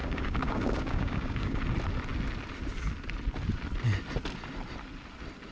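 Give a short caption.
Mountain bike rolling down a dry dirt singletrack: tyres rumbling and crunching over dirt and small stones, with frequent clicks and rattles from the bike over the bumps.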